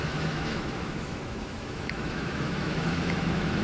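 A vehicle engine running steadily with a low hum and rumble, with one faint short squeak about two seconds in.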